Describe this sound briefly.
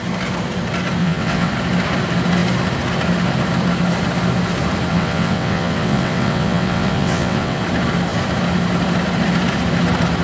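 CC203 9818 diesel-electric locomotive's engine running steadily as the locomotive pulls its train slowly away, with the crisp, crackly note that railfans prize.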